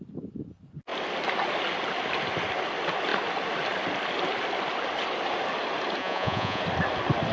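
Shallow, rocky river flowing and babbling steadily, starting abruptly about half a second in, after faint wind noise. Low irregular thumps join in near the end.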